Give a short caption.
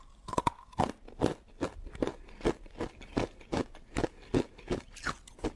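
Hard ice coated in matcha powder being bitten and chewed, sharp crunches in quick runs with a few short pauses between mouthfuls.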